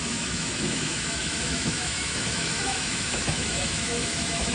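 Vintage wooden-bodied passenger carriages rolling slowly past on jointed track: a steady low rumble of wheels on rail, with a few sharper knocks and clanks.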